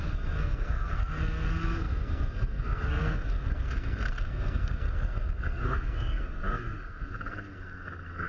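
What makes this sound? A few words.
scooter engine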